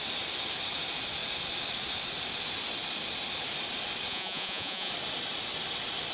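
Steady hiss with no change in level while the ATC CNC router's spindle carriage travels along the X axis to its home position. No separate motor whine or clicks stand out.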